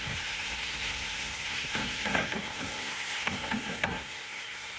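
Green beans sizzling hard in a hot oiled frying pan over a gas flame. The pan is being shaken, and the beans rattle and scrape, with a few short knocks around the middle. The heat is high enough that it needs turning down so the beans don't cook too fast.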